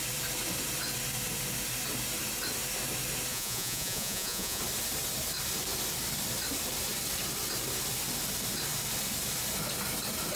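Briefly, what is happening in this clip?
Stuart Twin Victoria model steam engine running on compressed air.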